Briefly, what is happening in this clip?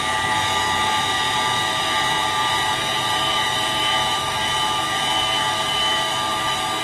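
Celestron CGX equatorial mount's drive motors slewing at full speed.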